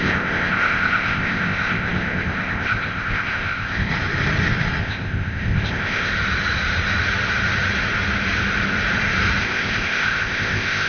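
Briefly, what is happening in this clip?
Telemark skis hissing and scraping over groomed snow, with wind rumbling on the microphone.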